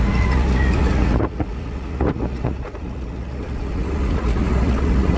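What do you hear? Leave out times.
Engine and road noise inside a moving vehicle's cab: a steady low drone.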